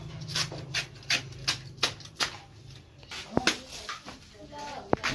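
Knife strokes cutting into a fresh bamboo shoot as it is peeled: a run of sharp cuts about three a second for a couple of seconds, then a few scattered strokes, over faint background voices.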